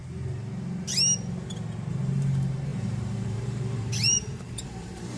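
Two sharp chirps from a caged finch, about three seconds apart, over a steady low hum.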